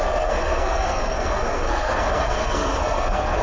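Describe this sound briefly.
Jet airliner engine noise.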